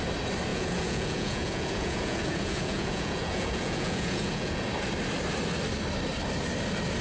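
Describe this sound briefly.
Empty coal hopper cars of a freight train rolling past at a steady speed, their steel wheels running loud and unbroken on the rails.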